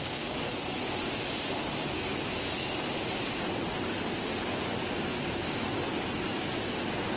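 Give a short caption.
Crabtree tin plate printing line running: a loud, steady mechanical din with a hiss on top.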